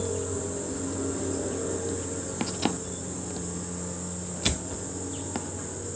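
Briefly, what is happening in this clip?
Soldering iron desoldering a blown 400 V filter capacitor from a Bluetooth speaker's power-supply board. A steady high-pitched hiss sits over a low hum.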